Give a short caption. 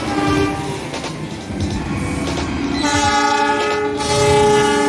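A diesel-hauled passenger train running on the rails with a low rumble.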